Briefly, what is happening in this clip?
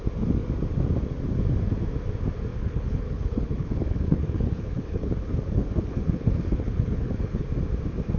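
Steady wind buffeting the microphone of a camera mounted on a Honda Gold Wing 1800 touring motorcycle cruising at highway speed, with the bike's engine and tyre noise running underneath.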